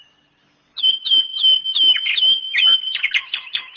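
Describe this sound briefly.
Recorded birdsong: quick chirps and rapid trills in bursts with short silent gaps.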